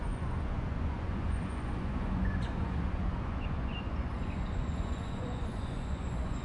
Zhongshan Rd., Miaoli City - train runs through
The train runs through, Next to the tracks, Fireworks sound, Bird call
Zoom H2n MS+XY
Miaoli County, Taiwan, 22 March